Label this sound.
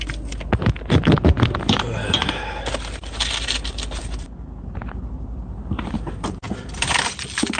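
handling noise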